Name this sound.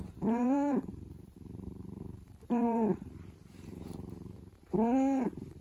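cat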